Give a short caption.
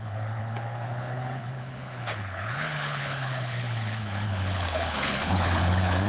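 Rally car approaching at speed, its engine growing steadily louder as it comes closer.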